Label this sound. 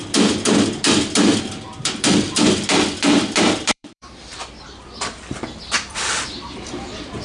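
hammer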